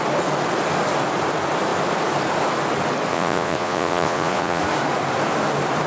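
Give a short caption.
Steady rain falling on a fabric canopy tent, an even, unbroken hiss.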